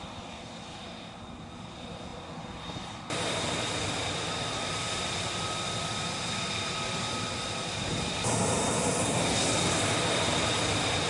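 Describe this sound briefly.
F-35B's Pratt & Whitney F135 jet engine running on the ground.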